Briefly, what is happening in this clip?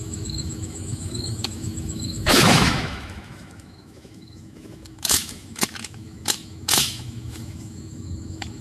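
Insects trill steadily with a regular chirp.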